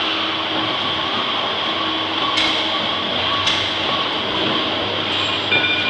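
Powder stick packing machine running: a steady mechanical noise with four sharp clacks, the first about two and a half seconds in.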